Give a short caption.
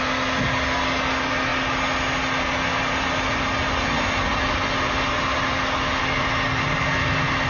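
Ranger electric heat gun switched on and running steadily, its fan blowing with a constant hum.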